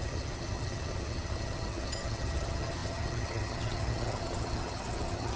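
Riverside outdoor ambience: a low steady rumble with a faint high steady hum, and a single light click about one and a half seconds in.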